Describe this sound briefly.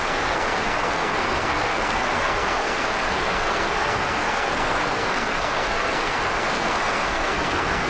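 Concert audience applauding.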